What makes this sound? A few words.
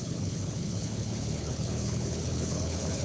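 engine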